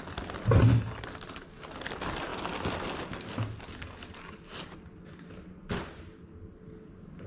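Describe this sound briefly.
Clear plastic shipping bag crinkling as it is pulled off a new disc brake spindle and rotor assembly.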